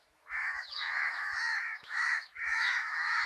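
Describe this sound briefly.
Crows cawing almost without pause, many calls overlapping.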